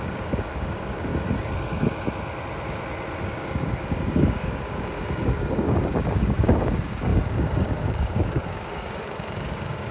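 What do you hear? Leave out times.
Volvo A30F articulated dump truck's diesel engine running as it drives across dirt.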